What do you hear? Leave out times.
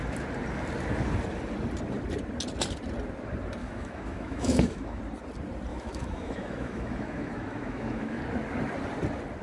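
Car on the road: a steady rumble of engine and road noise.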